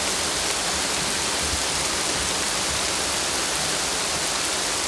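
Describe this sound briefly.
Steady rain falling on broad plant leaves: an even, unbroken hiss.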